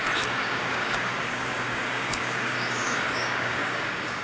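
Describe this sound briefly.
Outdoor ambience: a steady background hiss with a few short bird chirps.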